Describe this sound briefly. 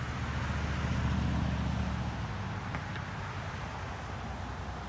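Road traffic on a wide multi-lane road: cars and SUVs driving past with a steady tyre and engine rush.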